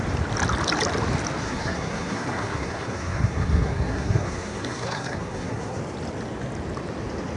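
Calm sea water lapping and sloshing around a person wading in it, with small scattered splashes and a steady wash of surf.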